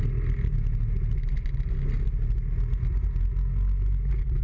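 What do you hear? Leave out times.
Steady low rumble of a vehicle driving along a street, heard from a camera mounted low on its front body, with a faint engine note shifting in pitch above it.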